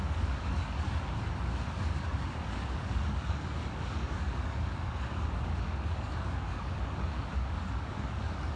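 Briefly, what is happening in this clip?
Freight train of tank cars rolling steadily past, a continuous rumble and rush of steel wheels on rail.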